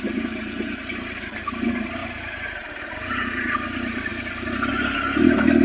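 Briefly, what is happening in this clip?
Triumph Tiger adventure motorcycle's three-cylinder engine running at low speed over a rough, bouncy dirt road, with clattering and rattles from the bumps.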